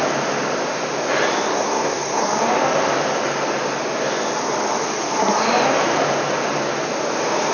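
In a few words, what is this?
rowing machine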